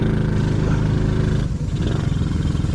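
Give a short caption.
Small engine of a kids' ATV running and revving under load, its pitch rising and falling as the throttle is worked.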